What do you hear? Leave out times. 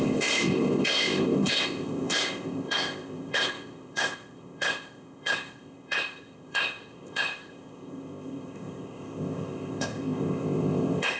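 Hand hammer striking a red-hot steel cleaver blank on an anvil.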